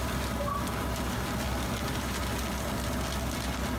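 Plastic bag of mini marshmallows shaken out into a pot, with faint crinkling over a steady hiss and low hum.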